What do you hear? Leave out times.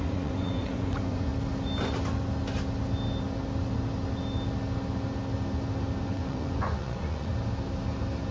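Interior of a Queensland Rail NGR electric multiple unit standing at a station.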